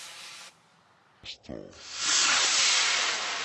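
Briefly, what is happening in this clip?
Estes C6-5 black-powder model rocket motor burning.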